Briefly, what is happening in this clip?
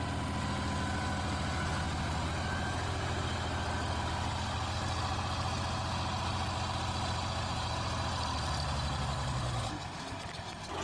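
Farmall 706 tractor's six-cylinder engine running steadily at a low, even note while the tractor is driven with its front loader.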